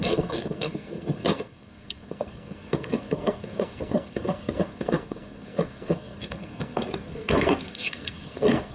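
Ratcheting box-end wrench clicking in quick runs as it loosens the coupling nut of an RV slide-out's interior top cable, with a few louder clicks near the end.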